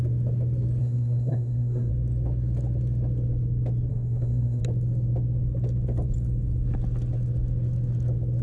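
A boat engine running steadily: an unbroken low drone with a few faint clicks scattered over it.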